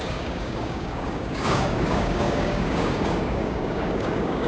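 Budd R32 subway train rumbling along the platform as it slows to a stop. About two seconds in, a sudden louder rush of noise sets in and holds.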